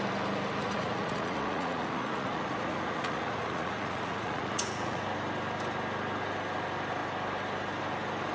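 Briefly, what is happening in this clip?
Lubro Scharmann FU 700 universal milling machine running idle, with no workpiece: a steady hum of motor and gearbox. A few sharp clicks sound over it.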